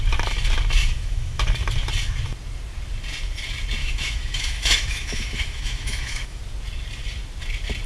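Bicycle rattling and clicking as it rolls over a bumpy concrete lane, many irregular sharp clicks over a steady low rumble.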